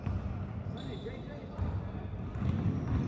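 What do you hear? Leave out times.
Basketball being dribbled on a hardwood gym floor, repeated bounces echoing in the large hall, with a few sneaker squeaks and indistinct players' voices.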